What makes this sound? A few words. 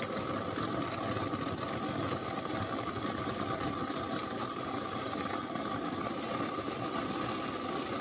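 motor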